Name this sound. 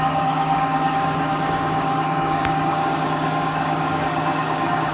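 lathe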